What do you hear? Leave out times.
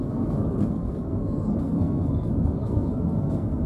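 Road and engine noise inside a moving car's cabin.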